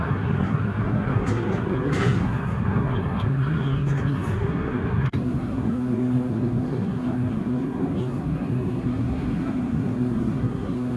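Outdoor street ambience: a steady rush of passing traffic with a few short bird chirps. About four and a half seconds in, the sound changes abruptly to a steadier background with a constant low hum.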